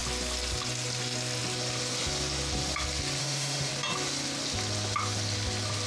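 Cubes of paneer and potato frying in mustard oil in a cast-iron pan, sizzling steadily as a metal spatula stirs and tosses them. Three sharp taps of the spatula against the pan come a little after the halfway point.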